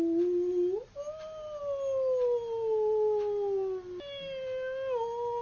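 Long, drawn-out howling in a few sustained notes, each gliding slowly in pitch. One note falls steadily over about three seconds before it breaks off and a new one starts, over faint ticks about once a second.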